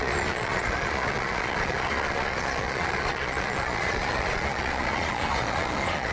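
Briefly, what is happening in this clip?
Small waterfall pouring out of a stone arch into a pool: a steady, even rush of falling water.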